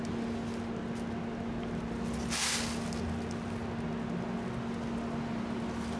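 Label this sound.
machine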